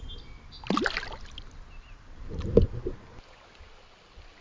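Creek water splashing and gurgling around a hand as a just-caught bass is released into the water, with a short splash about half a second in. A low thump follows about two and a half seconds in.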